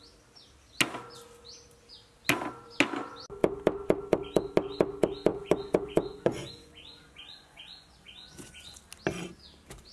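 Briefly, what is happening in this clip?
Knife chopping on a wooden cutting board: scattered cuts.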